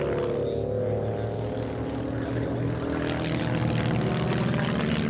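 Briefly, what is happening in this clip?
Van's RV-8 aerobatic aircraft's piston engine and propeller droning through a display pass.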